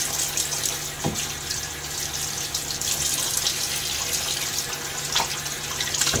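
Bathroom sink tap running while water is splashed up to rinse the face between shaving passes, with a few louder splashes. The flow stops suddenly near the end as the tap is shut off.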